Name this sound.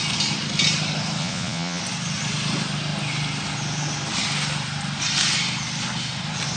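vehicle engine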